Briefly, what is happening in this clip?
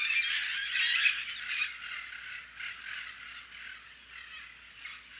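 Puerto Rican parrots squawking, harsh calls overlapping into a continuous chatter.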